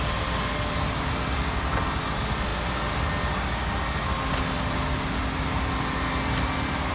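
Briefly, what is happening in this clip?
Excavator diesel engines running, a steady drone.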